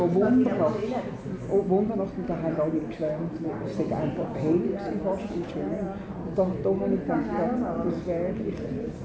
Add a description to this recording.
Warten auf Lesung, die Leute kommen nach und nach, angeregte Stimmung, Lesung von Adriana Altras